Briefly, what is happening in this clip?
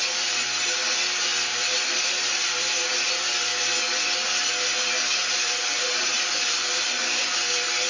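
Iroaster600 drum coffee roaster running with green beans tumbling in the drum, early in the roast.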